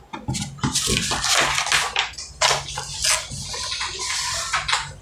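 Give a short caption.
Sheets of paper rustling as pages are handled and turned, with a pen scratching out signatures. The rustling comes in bursts.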